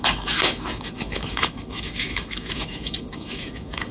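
Fingers working at a small cardboard product box to get it open: a string of light clicks and scrapes of card, the sharpest about half a second in.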